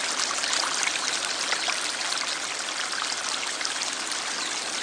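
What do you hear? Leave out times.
Stream flowing steadily: a continuous, even rush and trickle of water, bright and hissy, with little deep rumble.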